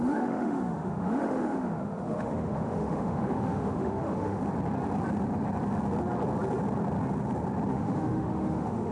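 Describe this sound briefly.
Top Comp altered drag car's engine idling loudly and steadily after its burnout.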